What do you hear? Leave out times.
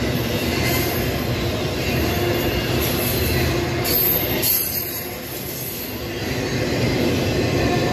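CSX intermodal freight train's cars rolling past at close range: steady rumble and clatter of steel wheels over the rails.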